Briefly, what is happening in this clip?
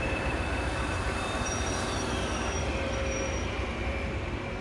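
Diesel locomotive hauling coaches into a station platform. Its engine rumble grows louder as it approaches.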